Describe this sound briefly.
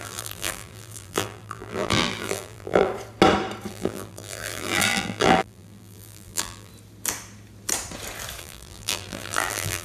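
Hands squeezing and kneading a large sticky slime mixed with foam beads (floam): irregular wet clicks, pops and crackles, often in quick clusters with short pauses between them.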